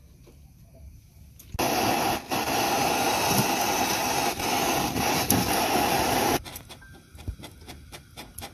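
A jeweler's torch flame hissing loudly and steadily for about five seconds, with a brief dip just after it starts. It cuts off suddenly, leaving faint clicks.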